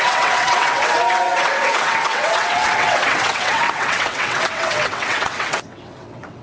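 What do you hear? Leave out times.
Audience applauding, a dense steady clapping with a few voices rising over it.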